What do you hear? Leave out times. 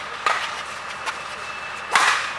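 Badminton rackets striking a shuttlecock with sharp cracks.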